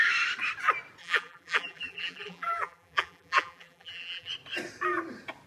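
People laughing hard in a string of short, breathy bursts, opening with a loud shriek of laughter.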